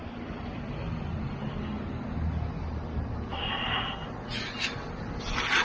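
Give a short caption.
A few sharp metal clinks as the inversion drum's fittings are handled.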